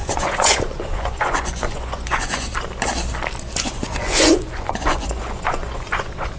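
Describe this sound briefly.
Close-miked slurping and chewing of spicy instant ramen noodles, a dense run of wet smacks and clicks.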